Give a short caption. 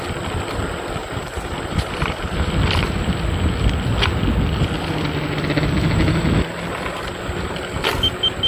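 Ninebot Mini Pro self-balancing scooter riding fast.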